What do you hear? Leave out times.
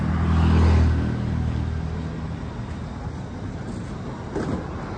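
Road traffic.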